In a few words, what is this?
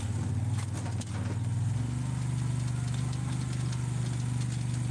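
vehicle engine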